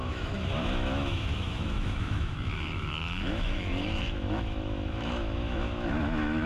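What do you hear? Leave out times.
Kawasaki KX250F four-stroke single-cylinder motocross engine heard up close, revving hard and repeatedly climbing and dropping in pitch as the rider works the throttle and shifts gears through the track's straights and corners.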